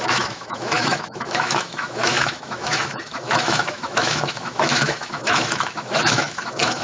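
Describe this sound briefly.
Brastemp BWK15 top-load washing machine agitating.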